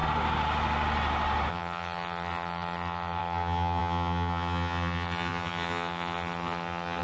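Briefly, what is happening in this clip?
1994 Dodge Ram 2500's 5.9-liter Cummins turbodiesel running as the truck drives through snow.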